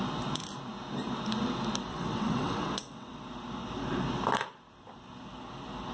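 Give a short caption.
Small clicks and taps of plastic parts, screws and a screwdriver being handled during hand assembly, over a steady hiss.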